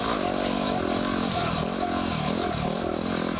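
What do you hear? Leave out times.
2010 Yamaha WR250R's single-cylinder four-stroke engine running under load, the revs rising and falling with the throttle, with occasional knocks and rattles from the bike on the dirt trail.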